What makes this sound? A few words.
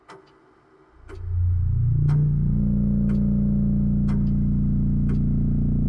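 clock ticking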